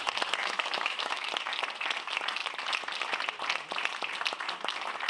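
Audience applauding: a steady, dense patter of many people's hand claps.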